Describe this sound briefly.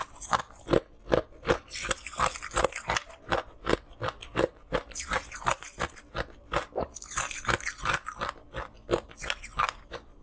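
Close-up biting and chewing of frozen ice: rapid, sharp crunches one after another.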